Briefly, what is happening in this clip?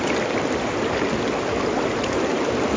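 Fast-flowing river running over rocks: a steady, even rushing of water with small splashes scattered through it.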